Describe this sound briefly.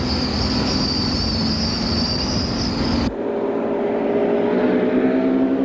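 School bus engine and road rumble heard from inside the cab as the bus runs up to speed.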